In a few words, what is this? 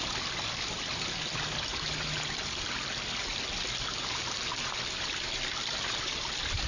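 waterfall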